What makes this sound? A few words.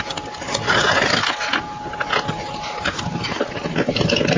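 thermostat mounting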